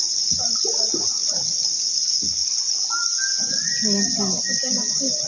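A steady high-pitched hiss, with low indistinct voices of people talking at times. A thin whistle-like tone steps up in pitch near the middle.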